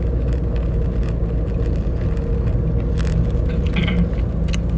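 Steady low rumble of a car running, heard from inside the cabin, with a faint steady hum above it.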